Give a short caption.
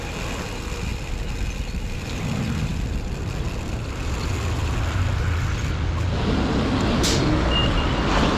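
Road traffic heard from a moving bicycle: cars and trucks passing, with low wind rumble on the microphone, swelling and fading as vehicles go by.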